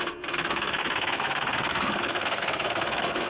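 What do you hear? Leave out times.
Wood lathe running with a steady motor hum while a long-handled gouge cuts into a spinning ash bowl blank, a dense rushing scrape.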